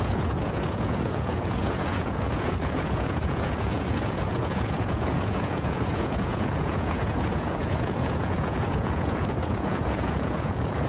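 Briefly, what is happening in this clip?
Loud, steady wind rush buffeting the microphone at the open door of a fast-moving train, over the rumble of the coaches running on the track.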